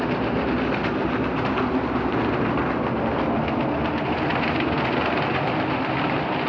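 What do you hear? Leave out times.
Waste plastic dust remover (fatka) machine running: its electric motor and belt-driven drum make a steady, loud mechanical drone with a low hum.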